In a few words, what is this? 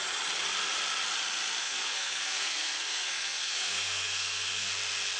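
jigsaw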